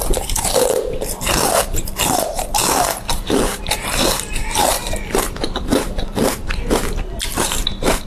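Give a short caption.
Close-miked crunching of crispy deep-fried batter being bitten and chewed, a steady run of irregular crackly crunches.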